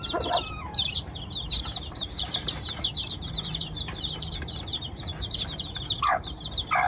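A brood of two-week-old chicks peeping constantly in quick, high chirps. A hen clucks twice near the end, louder and lower than the chicks.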